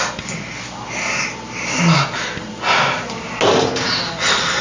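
A person's breathy puffs, sniffs and snort-like breaths through the nose and mouth, coming in short uneven bursts, with one sharp click or slap about three and a half seconds in, the loudest sound.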